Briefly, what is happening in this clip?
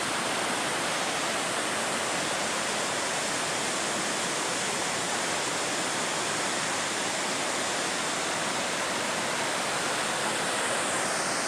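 A rain-swollen mountain river in flood, pouring over a rocky waterfall as churning whitewater: a loud, steady rush of falling water.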